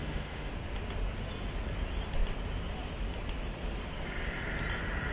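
Computer mouse clicking a few times, several clicks coming in quick pairs, over a faint steady hiss of room tone.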